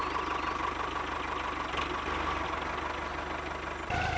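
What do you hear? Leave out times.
Diesel tractor engine running with a rapid, even chugging.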